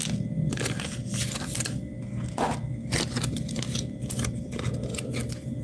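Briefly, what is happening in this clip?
Crinkling and crackling of a clear plastic trading-card sleeve as a card is slid into it and handled: irregular sharp crackles and clicks.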